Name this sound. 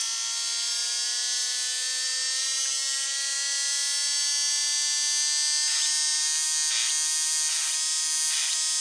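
motor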